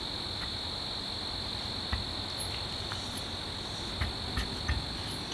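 A few faint clicks and taps of metal parts as a new wheel is slid onto the shaft of a Holset HX40 turbocharger, over a steady high-pitched whine.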